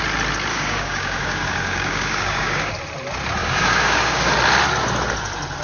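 Off-road jeep's engine running at low revs as it crawls over a rutted dirt track, growing louder about three to four seconds in.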